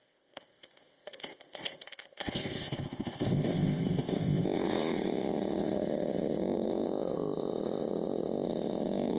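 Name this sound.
motorcycle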